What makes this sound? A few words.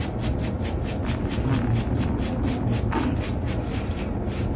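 brush scrubbing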